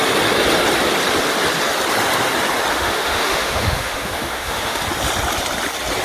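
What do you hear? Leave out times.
Sea water washing against a rock ledge, a steady hiss.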